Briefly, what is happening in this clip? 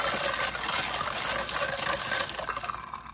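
Green tea with a water enhancer being mixed in its container.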